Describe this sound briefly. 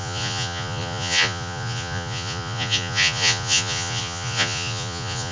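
Irregular metallic clicks and clinks of hand tools and small parts during hand work on a truck's steering column.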